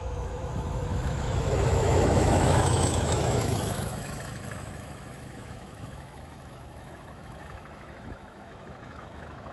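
Diesel locomotive running light past the track, engine and wheels on the rails, loudest about one and a half to three and a half seconds in, then fading as it draws away.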